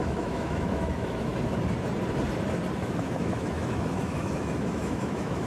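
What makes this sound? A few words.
train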